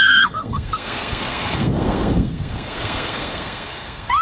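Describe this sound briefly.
Two riders on a reverse-bungee slingshot ride screaming.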